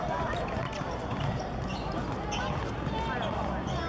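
A football kicked hard once, a sharp thud a little under a second in, with players calling out around it.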